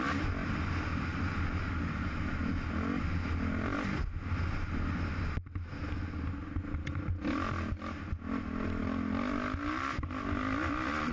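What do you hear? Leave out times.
Dirt bike engine revving hard as it is ridden along a trail. The throttle rises and falls, and is shut off briefly several times, under a steady rough rattle from riding over the ground.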